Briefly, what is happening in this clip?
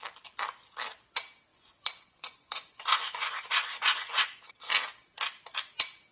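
A metal spoon stirs and scrapes inside a grooved ceramic mortar (suribachi), mixing ground sesame seeds with the liquid seasonings into a dressing. It makes a quick, irregular run of scrapes and clinks against the ceramic.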